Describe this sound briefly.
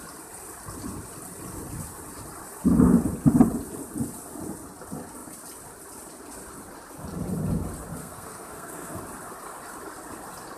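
Heavy rain falling steadily, with thunder.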